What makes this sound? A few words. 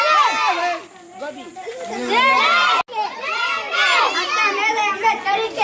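children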